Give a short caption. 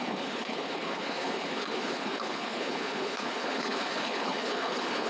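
Beach paddleball players trading hits.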